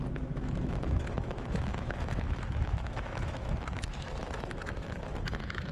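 Jeep tyres crunching over loose rock and gravel, a dense crackle of small stones, with the engine's low hum fading about one and a half seconds in.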